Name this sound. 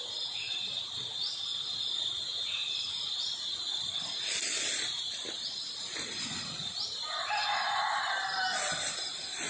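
rooster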